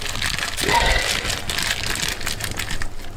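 Thin plastic bag crinkling as gloved hands unwrap a coral frag from it: a dense, continuous run of small crackles.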